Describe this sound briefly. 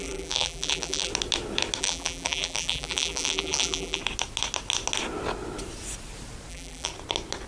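Fingernails scratching and tapping a wooden hairbrush with wooden pins, held right against the microphone.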